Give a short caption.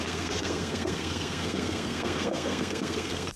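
Car driving on a dirt road.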